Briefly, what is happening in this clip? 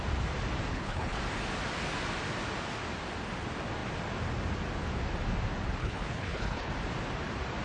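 Ocean surf washing over rocks.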